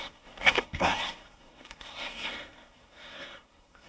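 Foam comfort-grip sleeve being twisted and pushed onto a rubber handlebar grip: a series of short, soft rubbing scuffs of foam against rubber.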